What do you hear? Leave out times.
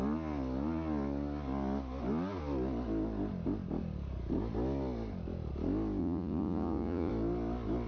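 Honda CRF250RX single-cylinder four-stroke dirt bike engine revving up and down under load on an uphill trail.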